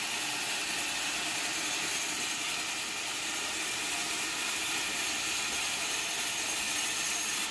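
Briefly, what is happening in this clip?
Large vertical band saw running and ripping through a mahogany log: a steady noise of blade and cut wood with a thin high tone held throughout.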